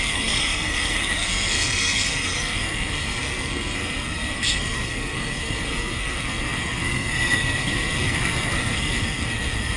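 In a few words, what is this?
freight train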